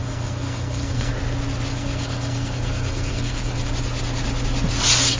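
Watercolour pencil scratching on paper in rapid shading strokes, over a faint steady hum. The scratching swells briefly about four and a half seconds in.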